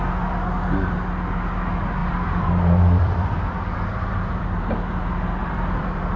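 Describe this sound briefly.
Rotator tow truck running with its underlift hydraulics being worked.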